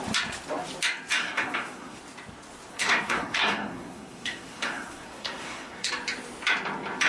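Metal mesh enclosure fencing knocking and rattling in irregular clusters of sharp clanks as young lions jostle against it.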